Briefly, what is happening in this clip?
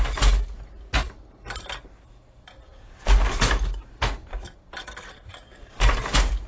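Wooden rigid-heddle loom clacking as the heddle is shifted between its up and down positions and beaten against the woven cloth, with a stick shuttle passed through the shed.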